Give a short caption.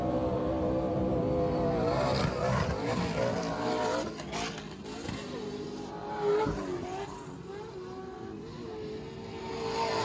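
Short-course off-road race trucks running practice laps on a dirt track, engines revving up and falling off again and again as they pass one after another.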